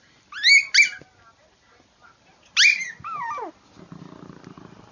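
Chihuahua puppies playing: two sharp, high-pitched yips about a second in, a third near three seconds that trails off into a falling whine, then a low, rattling play-growl from about four seconds on.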